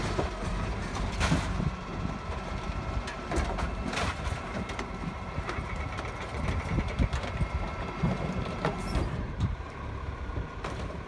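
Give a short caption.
Rear-loading garbage truck running at the kerb while bulky rubbish is thrown into its rear hopper, with several sharp clanks and knocks.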